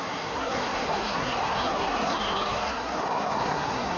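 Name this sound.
ambience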